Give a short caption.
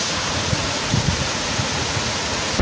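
Large multi-tiered waterfall rushing: a loud, steady hiss of falling water.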